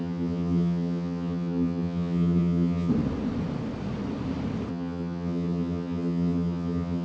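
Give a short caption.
Seven-week-old standard poodle puppy whimpering and whining while held on her back in a restraint test, in protest at the hold.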